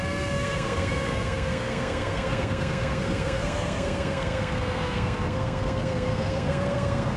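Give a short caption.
Quadcopter drone's motors and propellers whining steadily in flight, the pitch wandering slightly and dipping briefly a couple of times as the throttle changes, over a rush of wind noise on the microphone.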